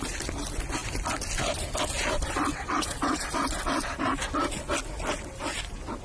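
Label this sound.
dog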